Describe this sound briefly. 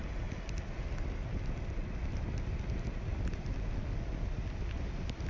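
Steady rain, with scattered sharp ticks of drops striking close by, under a constant low rumble of wind on the microphone.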